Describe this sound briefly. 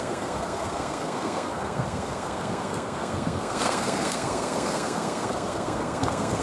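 Rough sea surf washing and breaking on rocks, mixed with wind buffeting the microphone.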